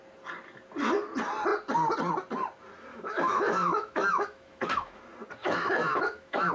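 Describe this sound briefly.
A heavy breath drawn through a dust-mask respirator.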